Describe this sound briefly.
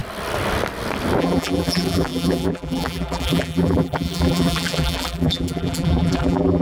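BMX bike ridden and hopped on concrete paving: tyres rolling and the bike rattling, with many sharp, irregular knocks and clicks as the wheels hop and land.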